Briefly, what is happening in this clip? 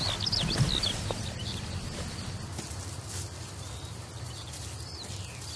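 Open-field ambience: birds chirping in short calls and glides.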